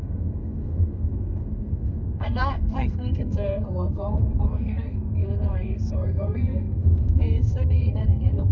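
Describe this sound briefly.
Steady low rumble of a car's engine and tyres heard from inside the cabin while driving.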